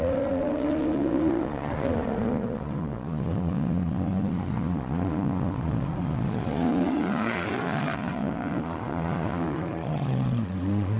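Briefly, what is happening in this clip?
Several sports cars accelerating hard away one after another, engines revving up through the gears, the pitch climbing and dropping back at each shift.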